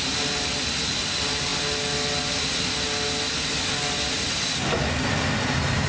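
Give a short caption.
CNC flatbed cutter running through a topsheet cut, a steady machine hiss with a thin whine.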